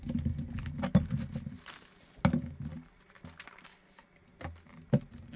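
Cardboard product box being opened by hand: a run of taps, scrapes and rustles as the lid is worked off, with a few sharper knocks, the loudest near the end.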